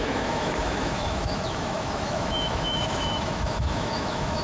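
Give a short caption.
Outdoor ambience.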